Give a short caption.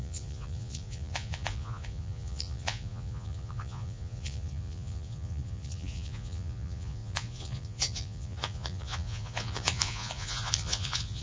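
Paper being handled close to the microphone: scattered crinkles, taps and clicks.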